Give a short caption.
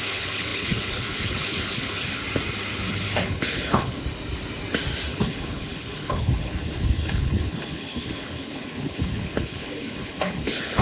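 Pneumatic valve-applicator press fitting degassing valves to coffee bags. It gives three bursts of air hiss from its cylinder.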